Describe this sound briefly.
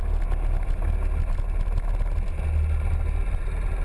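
Piaggio MP3 three-wheeled scooter running steadily under way, its engine and road noise heard from the scooter itself as a continuous low rumble.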